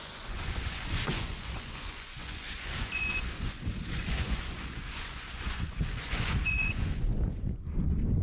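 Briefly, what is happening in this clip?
Wind buffeting the microphone, with the rustle of paraglider wing fabric being pulled and spread out over the ground.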